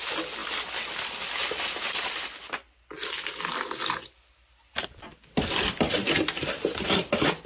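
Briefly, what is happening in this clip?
Plastic bag of refractory cement crinkling and rustling as it is cut open and handled, with dry cement powder going into a plastic tub. The rustling is irregular.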